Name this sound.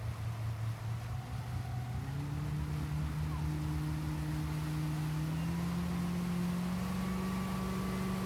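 motorboat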